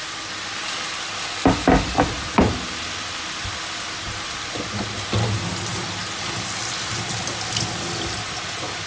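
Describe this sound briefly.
Sliced mushrooms sizzling quietly in a frying pan, a steady hiss.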